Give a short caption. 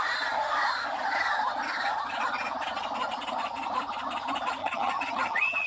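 A dense, continuous chorus of calls from many caged birds.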